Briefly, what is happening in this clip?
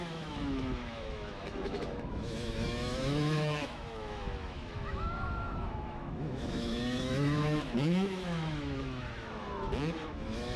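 Dirt bike engines revving hard in repeated throttle blips.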